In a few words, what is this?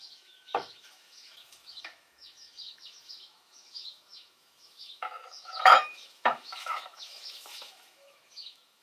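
hammer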